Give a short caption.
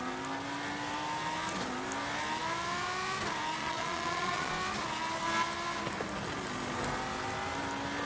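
Victrip Janus e-bike's electric motor whining under pedal assist, its pitch rising and falling again and again as the bike speeds up and eases off, with a low wind rumble on the microphone.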